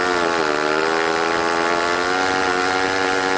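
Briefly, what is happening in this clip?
Homelite 775G gear-drive two-stroke chainsaw, freshly rebuilt, running under load as its chain cuts through a large log.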